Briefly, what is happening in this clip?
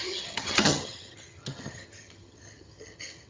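A white panel pantry door being forced shut.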